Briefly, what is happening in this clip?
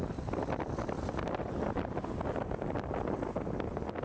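Wind buffeting the microphone: a loud, steady, irregular rumble with no let-up.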